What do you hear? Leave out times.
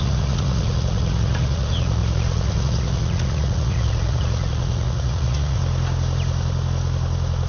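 A 1955 Ford 650 tractor's four-cylinder engine runs steadily while pulling a disc harrow, growing gradually fainter as it moves away.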